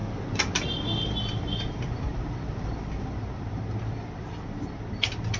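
Light clicks of laptop parts and tools being handled during reassembly: two sharp clicks about half a second in and two more near the end, with a faint high squeak between the first clicks, over a steady low background rumble.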